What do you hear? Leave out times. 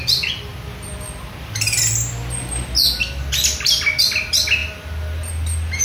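Caged orange-headed thrush singing: a quick run of sharp chirps and whistled notes.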